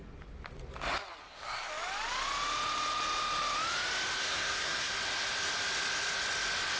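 Bosch GSB 16 RE corded impact drill with a spade bit, switched on about one and a half seconds in. Its whine rises as it spins up, steps up once more, then holds steady at full speed against the tree trunk. The spade bit is not cutting into the wood, perhaps because it is no longer sharp.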